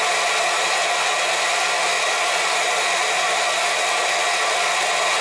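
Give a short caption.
Small electric transfer pump running steadily, a constant motor hum with a hiss of flow, as it pumps glycol antifreeze from a bucket through hoses into a hydronic heating system to fill it.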